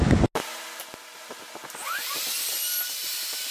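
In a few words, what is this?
router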